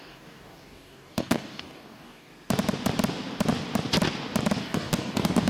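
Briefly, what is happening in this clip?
Aerial firework shells bursting and crackling in a rapid barrage.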